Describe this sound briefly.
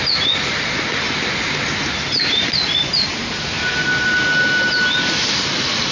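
Garden ambience.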